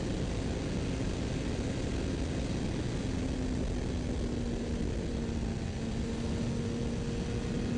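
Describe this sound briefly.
Motorcycle engine running at steady cruising revs under heavy wind noise on the microphone.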